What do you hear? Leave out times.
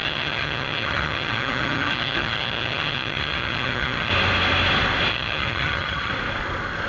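Motorcycle engine running while riding along a rough road, its low hum rising and easing with the throttle, with wind rushing over the microphone.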